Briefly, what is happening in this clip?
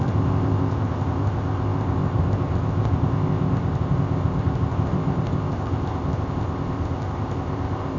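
Nissan Frontier pickup's NISMO aftermarket exhaust heard from inside the cab. The engine runs steadily.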